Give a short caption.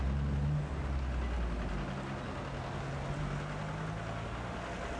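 Coach engine and road noise from inside the moving bus.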